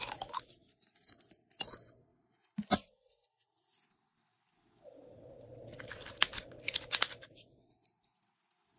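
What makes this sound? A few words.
slime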